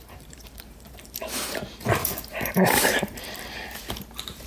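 Giant Schnauzer gnawing and chewing on a bone, in a few short noisy bouts starting about one and a half seconds in. The loudest bout comes near three seconds and includes a brief vocal noise from the dog.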